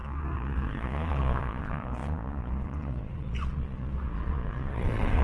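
Street traffic: cars passing on the road, their tyre and engine noise swelling as one goes by about one and a half seconds in and another near the end.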